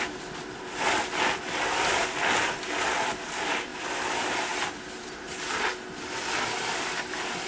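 A cloth rag wiping across an oily perforated aluminium fixture plate, in repeated rubbing strokes.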